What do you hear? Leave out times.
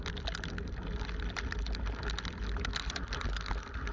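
Strong wind buffeting the microphone of a bicycle-mounted camera as a heavy, constant low rumble, with raindrops striking the camera as dense sharp clicks throughout.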